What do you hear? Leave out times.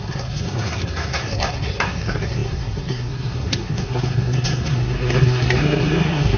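A steady low motor rumble, with scattered light clicks of a spoon and chopsticks against a plate.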